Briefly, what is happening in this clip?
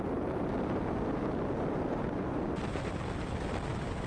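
Zlin Savage ultralight in flight: steady engine and wind noise.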